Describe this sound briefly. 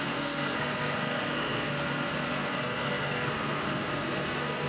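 Steady machinery noise of an aircraft carrier's hangar bay: ventilation hum mixed with the engine of an aircraft tow tractor.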